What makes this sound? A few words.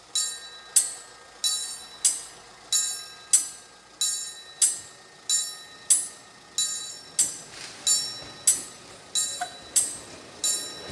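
crossing bell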